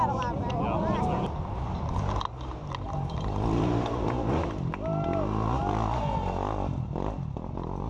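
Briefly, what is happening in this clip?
Many off-road racing motorcycle engines revving and running together, their pitch rising and falling, with people's voices mixed in.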